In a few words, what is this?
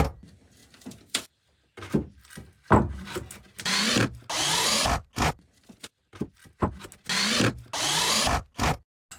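power drill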